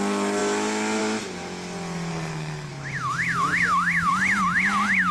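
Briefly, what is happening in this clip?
Opel Manta rally car's engine revving hard and lifting off through a bend.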